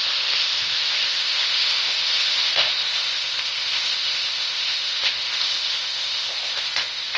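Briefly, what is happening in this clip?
Sausages sizzling in a frying pan, a steady hiss, with a few sharp clicks of metal tongs against the pan as they are turned.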